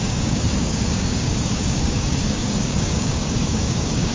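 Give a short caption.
Rushing water of a mountain stream cascading over rocks and small falls, a steady full rush.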